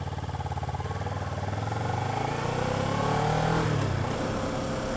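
Kawasaki Ninja 650R parallel-twin motorcycle engine pulling away from low speed. Its pitch rises for a few seconds, then drops about four seconds in and runs steadier, with wind noise on the helmet microphone.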